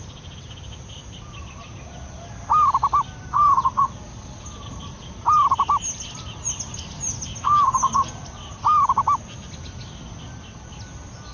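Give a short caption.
Zebra doves cooing.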